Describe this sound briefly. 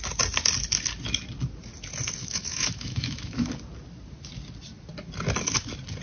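Knife cutting through a bar of dry soap.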